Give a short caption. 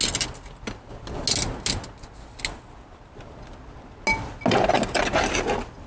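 A small hand scoop digging potting soil out of a metal bucket and tipping it into a ceramic pot: a run of scrapes and clinks against the bucket and pot.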